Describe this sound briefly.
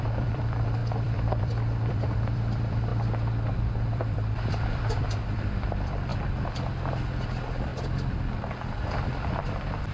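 A Jeep's engine running steadily at a low, even hum as the vehicle comes down a steep dirt trail.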